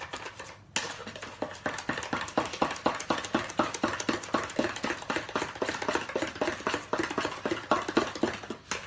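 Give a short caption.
Butter and sugar being creamed by hand in a plastic mixing bowl, a utensil scraping and slapping round the bowl in quick, even strokes with a few short pauses. This is the stage of working the mixture until the sugar dissolves and the lumps are gone.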